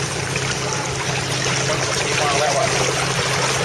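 Water rushing and hissing steadily along the hull of a Melges 24 sailboat under sail.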